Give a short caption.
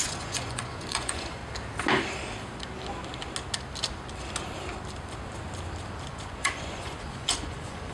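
Scattered small clicks and taps of copper wires being hooked onto a single-pole light switch's screw terminals and tightened with a screwdriver.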